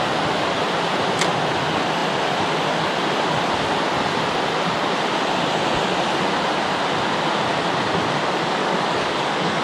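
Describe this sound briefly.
Rushing water, a steady, unbroken rush without the rise and fall of breaking waves.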